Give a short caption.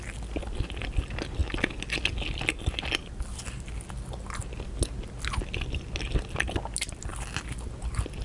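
Close-miked eating sounds of a person biting and chewing pizza: the crust crunches, with a dense run of wet clicks and smacks from the mouth.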